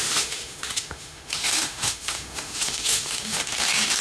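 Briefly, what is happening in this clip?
Paper rustling and scratching under a hand working over a painting, in irregular strokes with small clicks.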